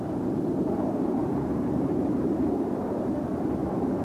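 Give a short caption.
Jet engine noise from a Panavia Tornado's two turbofans.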